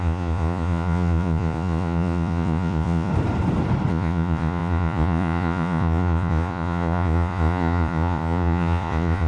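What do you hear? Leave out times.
Seibu 2000N-series electric train running along the line, heard from inside the front car: a steady rumble of wheels on rail.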